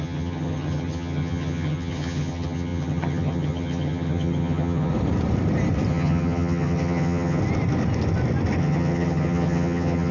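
Cabin noise of an Airbus A320neo rolling along the ground: a steady low engine and airflow noise that grows gradually louder.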